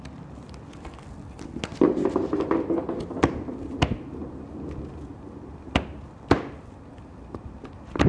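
A small hard ball batted about by a kitten, rolling on a woven mat and knocking against things. There is a rattling run of knocks about one and a half seconds in, then several single sharp knocks.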